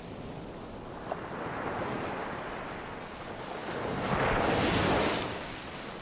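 Ocean waves washing gently, one wave swelling louder about four and a half seconds in before falling back.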